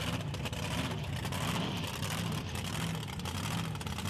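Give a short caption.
Mega truck engine running hard.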